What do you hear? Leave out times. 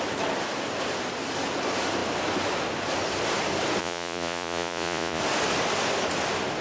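Freight train of autorack cars rolling past close by: a steady rumble and clatter of steel wheels on the rails, with a few brief faint high squeals.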